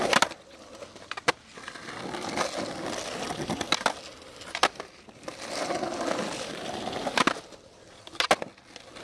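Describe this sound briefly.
Skateboard wheels rolling over concrete, broken by about half a dozen sharp wooden clacks of the board hitting the ground, with a new roll starting after each.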